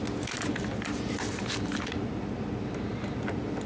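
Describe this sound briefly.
Plastic parts clicking and knocking as the projector's lamp module is handled and slid into its bay.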